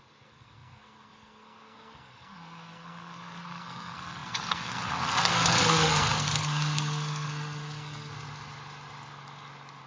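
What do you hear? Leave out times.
Rally cars at full speed on a gravel stage, heard in two separate pass-bys, with the noise of tyres on gravel under the engine. The first car's engine swells as it approaches and fades away.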